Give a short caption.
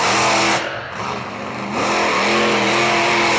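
Monster truck engine revving in several sharp bursts of throttle.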